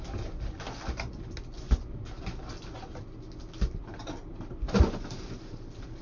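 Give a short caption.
Panini Select basketball card box and foil packs being handled: a light rustle broken by a few sharp taps and crinkles as the packs are taken out and set down.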